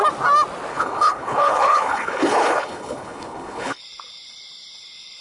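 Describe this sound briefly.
A flock of waterfowl honking in a rapid run of short nasal calls over a soft wash of water.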